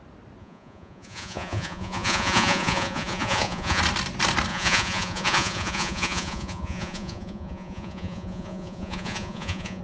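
Parchment paper crinkling and crackling in quick, dense clicks as it is handled around a slab of coconut barfi, starting after a couple of seconds of quiet and tailing off, with a brief burst of crackles again near the end.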